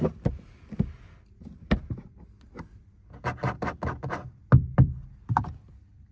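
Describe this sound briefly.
Handling noise inside a car's rear cabin.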